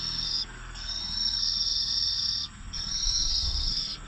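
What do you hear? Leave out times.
Large hawk-cuckoo chick begging to be fed by its scimitar-babbler foster parent.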